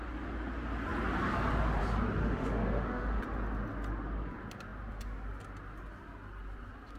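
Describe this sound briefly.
A car passing along the street.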